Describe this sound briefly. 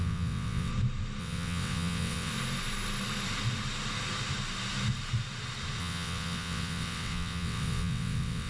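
2015 Subaru WRX STI's turbocharged 2.5-litre flat-four running hard through an autocross run, its revs climbing and dropping as the car accelerates and slows between cones, over a steady rush of wind and road noise.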